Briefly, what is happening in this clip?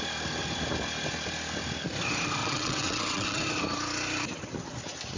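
Motorcycle engine of a tricycle (motorcycle with sidecar) running steadily under way, heard from inside the sidecar.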